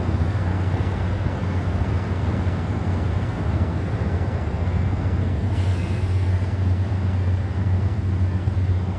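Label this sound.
train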